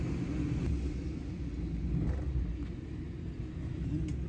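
Steady low rumble of a moving van's engine and tyres on the road, heard from inside the cabin.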